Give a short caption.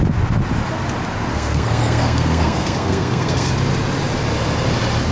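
Tour bus running along a road, heard from its upper deck: engine drone and road noise.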